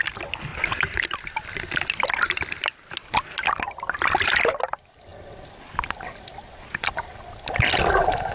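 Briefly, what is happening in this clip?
Muffled underwater water sounds picked up by a GoPro in its waterproof housing, broken several times by loud, irregular bursts of splashing and bubbling as the swimmer moves through the water and breaks the surface.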